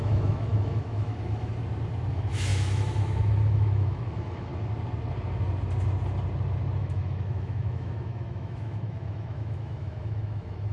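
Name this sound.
bus engine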